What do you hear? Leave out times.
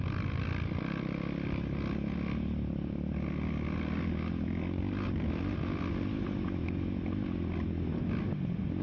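Race quad (ATV) engine at racing speed, heard on board, its revs rising and falling as it is ridden hard along a dirt motocross track.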